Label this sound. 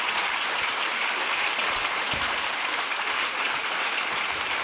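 applause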